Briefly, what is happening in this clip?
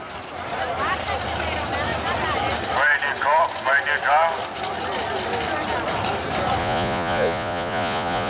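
Drag-racing car doing a burnout at the starting line.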